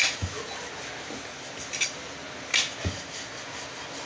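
Wooden rolling pin rolling out chapati dough on a metal plate, clicking against the plate: two sharp clicks about two and a half seconds apart, each followed by a softer low knock, with a few fainter ticks between.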